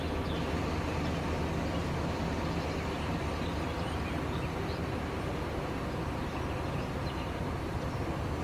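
Steady low drone of an inland river ship's diesel engine running at cruising speed, with faint bird chirps over it.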